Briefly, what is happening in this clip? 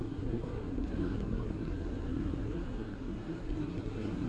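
Motorcycle engine running steadily while being ridden.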